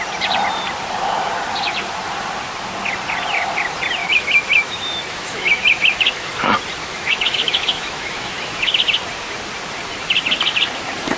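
Outdoor birds chirping: quick runs of short high notes, repeated every second or so, with one sharp click about six and a half seconds in.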